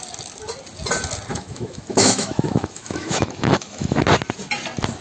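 Grain-filled plastic bottle being set and shifted on a round metal tray: grain rattling and pattering out onto the metal, with a run of loud knocks and clatters from about two seconds in.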